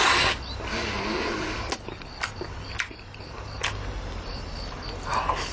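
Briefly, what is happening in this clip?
Close-up eating sounds of sauce-coated Korean fried chicken.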